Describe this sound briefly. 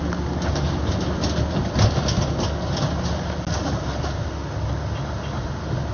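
Komatsu D65E bulldozer's diesel engine running and working.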